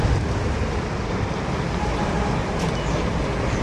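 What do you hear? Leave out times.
Steady street traffic with trolleybuses and cars passing.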